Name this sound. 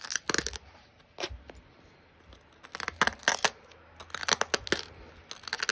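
flintknapping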